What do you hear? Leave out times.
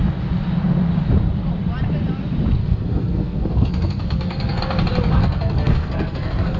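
Wind buffeting the microphone on the open deck of a moving river boat, a constant low rumble.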